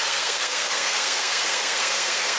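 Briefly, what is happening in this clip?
Steady rush of water in a mountain gorge stream.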